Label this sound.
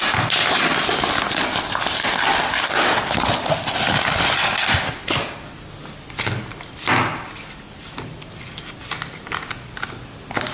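paper packaging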